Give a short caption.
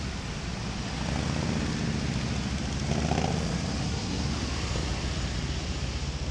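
Motorcycle engines running at low speed in slow, dense traffic, with Harley-Davidson touring bikes right alongside, over a haze of road noise.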